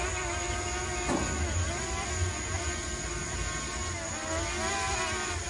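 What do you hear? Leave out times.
Small quadcopter drone flying overhead: its propellers whine in a stack of tones that rise and fall as it changes speed, over a low wind rumble on the microphone.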